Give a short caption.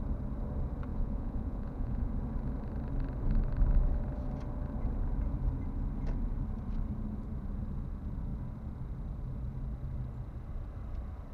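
Car engine and road rumble while driving, a steady low drone that swells and eases.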